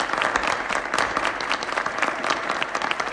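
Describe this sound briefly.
A group of people applauding, many hands clapping steadily together.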